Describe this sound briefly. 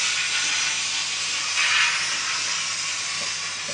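Model trains running on a tabletop layout: a steady hiss.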